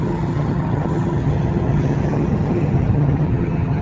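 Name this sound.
vehicle engine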